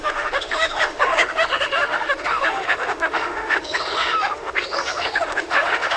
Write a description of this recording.
Seaguls at aarhus harbour, stereo shot gun